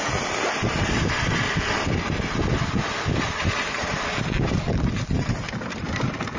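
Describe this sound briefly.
Wind buffeting the microphone in irregular low gusts over a steady rushing hiss.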